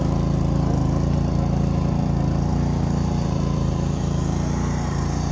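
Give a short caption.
A 7.5 hp walk-behind power weeder's engine running steadily under load as its tines work through a paddy field.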